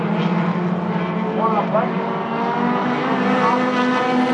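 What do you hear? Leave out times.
A field of four-cylinder compact short-track race cars running at pace-lap speed. Their engines rise and fall in pitch as the cars pass, swelling several times.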